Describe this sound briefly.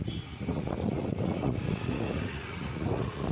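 Wind buffeting a phone microphone outdoors.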